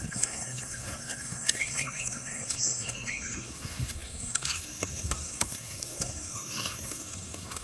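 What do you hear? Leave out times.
Grilled crab shells being cracked apart and chewed close by: scattered crunches and sharp clicks with wet munching, over a steady high-pitched background drone.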